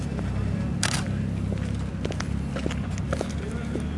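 Footsteps on a gravel road, heard as scattered crunches and clicks, with one louder scrape about a second in, over a steady low rumble and faint voices.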